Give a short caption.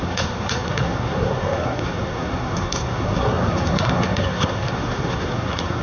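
Small precision screwdriver unscrewing the two pentalobe screws beside an iPhone 6S Plus's charging port.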